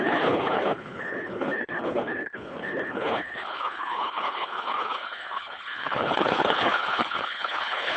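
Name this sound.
variometer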